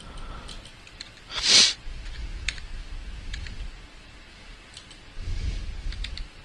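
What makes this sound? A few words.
mouse clicks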